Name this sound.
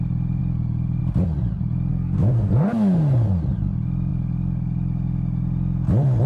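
motorcycle engine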